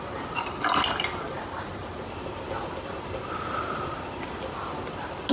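Mostly near silence, with a short faint clatter about half a second in and a single sharp click near the end: a small graduated cylinder knocking on glassware and the tabletop as it is handled and set down after pouring.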